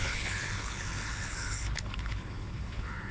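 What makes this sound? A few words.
crow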